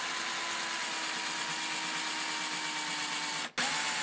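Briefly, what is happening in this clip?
Power drill with a 3/8-inch bit boring a hole through the centre of a 3-inch PVC pipe cap, its motor running with a steady whine.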